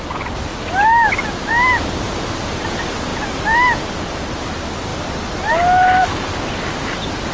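Young rhesus macaque cooing: three short calls that rise and fall, then a longer, flatter coo about six seconds in, over a steady faint hiss.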